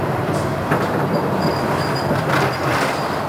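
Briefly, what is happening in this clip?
Konstal 105Na tram running along the track, heard on board: a steady rumble of motors and wheels on rail.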